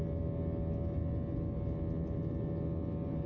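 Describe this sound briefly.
Airbus A320's jet engines at takeoff thrust heard from inside the cabin during the climb-out just after liftoff: a loud, steady rumble with a constant whine-like tone over it.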